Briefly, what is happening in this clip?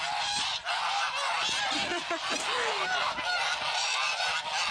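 A flock of domestic geese honking without a break, many calls overlapping.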